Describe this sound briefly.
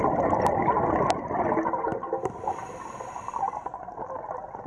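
Scuba diver's regulator breathing underwater.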